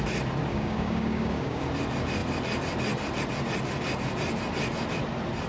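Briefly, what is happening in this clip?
A small wire fish hook's point being stroked back and forth on a coarse sharpening stone, grinding its point to a slant.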